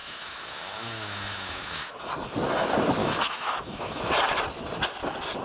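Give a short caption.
Compressed air hissing steadily from a nozzle, blowing dust out of an open desktop computer case.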